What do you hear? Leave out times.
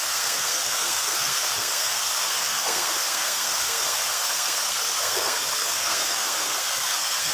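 Alitap Falls: falling water rushing steadily in an even, unbroken hiss.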